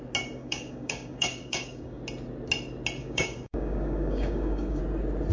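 Table knife chopping hard-boiled eggs on a plate, the blade striking the plate in sharp, ringing clinks about three times a second. The clinking stops about three and a half seconds in.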